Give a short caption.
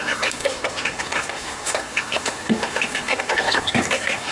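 Bantam chickens clucking and calling.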